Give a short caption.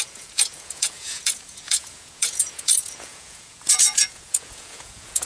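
Steel foothold trap and its chain clinking and rattling as they are handled and set.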